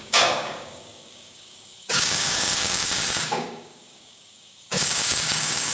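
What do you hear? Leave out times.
MIG welder plug-welding a thin steel cab panel onto its thicker frame through punched holes.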